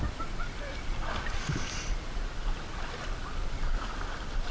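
Water sloshing and lapping against an inflatable tube drifting on a lazy river, with a steady low rumble.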